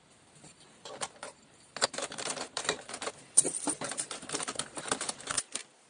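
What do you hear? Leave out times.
Exin Castillos plastic building bricks being handled and pressed into place: irregular clicks and small clatters of plastic on plastic, coming in clusters with brief pauses.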